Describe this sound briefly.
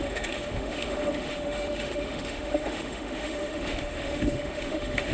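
Bicycle rolling along a paved path: low tyre and wind rumble with a steady hum, and a few sharp clicks and rattles from the bike.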